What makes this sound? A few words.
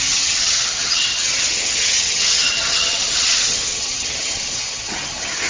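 machinery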